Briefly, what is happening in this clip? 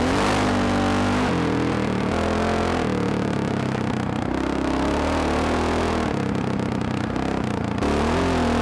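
Four-stroke single-cylinder Honda XR dirt bike engine heard from on the bike, revving up and down continuously as it is ridden along a dirt trail, with rushing wind noise on the microphone.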